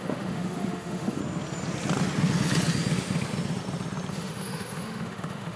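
Road vehicle engines idling at a traffic light. The engine sound swells to its loudest about halfway through as a motorcycle pulls up close alongside, then eases back.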